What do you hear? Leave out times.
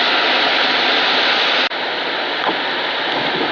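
Steady rushing of the Snoqualmie River in flood: fast, high water running bank-full. The level steps up and down abruptly a few times.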